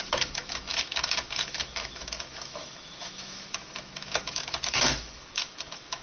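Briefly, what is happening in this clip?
Small screwdriver clicking and tapping against the plastic LCD bezel of an HP 540 laptop as the rubber screw covers are picked out and the bezel screws are worked loose. It is a long run of irregular small clicks, with a few louder knocks.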